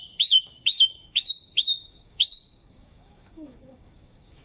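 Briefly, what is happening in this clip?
Steady, shrill, pulsing drone of forest insects.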